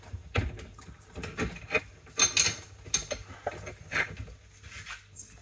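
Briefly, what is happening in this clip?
Irregular metallic clinks, taps and scrapes of hand tools, including a spanner, working on a brake caliper held in a vise.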